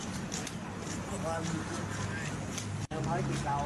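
A man speaking Thai to a group outdoors, over a steady low rumble. The sound drops out for an instant at an edit about three seconds in.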